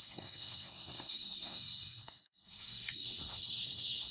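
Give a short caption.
Dense chorus of calling field crickets.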